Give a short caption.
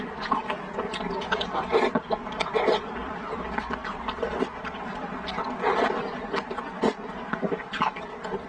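Close-miked eating of soft rice noodle rolls in chili sauce: wet chewing, slurping and lip smacks, coming as many irregular short clicks and pops.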